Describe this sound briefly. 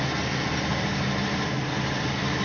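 Komatsu D85A crawler bulldozer's diesel engine running steadily as it pushes a load of topsoil, with an even drone and no pause.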